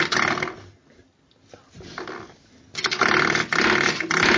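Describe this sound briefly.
Coiled-spring door stop twanging and rattling as a puppy bites and paws it, in four bursts of fast buzzing vibration with quieter gaps between.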